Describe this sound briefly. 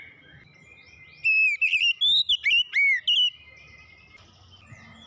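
Oriental magpie-robin singing.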